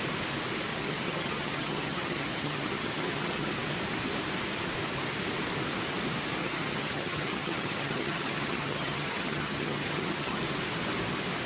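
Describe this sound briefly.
Steady chorus of insects, two unbroken high-pitched trills at different pitches, over a soft even hiss.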